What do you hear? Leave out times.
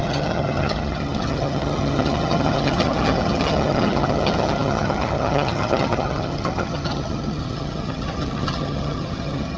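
JCB 3DX backhoe loader's diesel engine working hard, its revs rising and falling several times as the front bucket drives into a pile of stones and scoops them, with stones clattering and scraping against the steel bucket.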